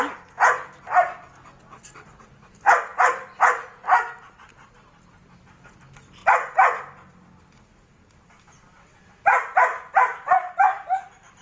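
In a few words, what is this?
dog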